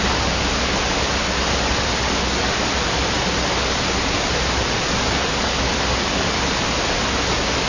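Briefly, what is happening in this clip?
Waterfall pouring over a low stone dam, with water rushing over rocky riffles below: a steady, even rush.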